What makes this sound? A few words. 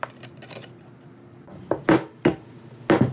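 power tool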